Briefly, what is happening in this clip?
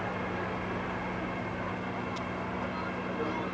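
Background chatter of voices over a steady low engine hum.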